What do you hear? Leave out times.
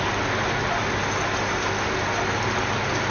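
Butter sizzling and bubbling as it melts in a hot non-stick wok, stirred with a spatula.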